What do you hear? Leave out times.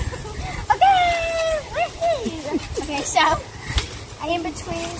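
Girls' high-pitched voices calling out, with a few thumps from bouncing on the trampoline mat.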